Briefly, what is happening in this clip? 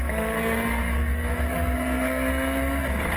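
Chevron B16 race car's engine at racing speed, heard from inside the cockpit: the note climbs steadily under acceleration, jumps down at gear changes and sags when braking for corners, over a steady rumble.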